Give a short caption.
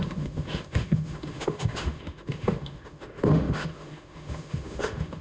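Puppy snuffling and nosing at a cardboard box, with irregular scrapes and a few louder knocks on the cardboard.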